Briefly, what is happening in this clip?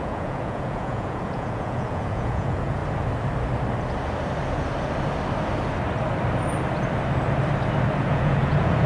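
Class 68 diesel-electric locomotive running light, with no train behind it, passing through.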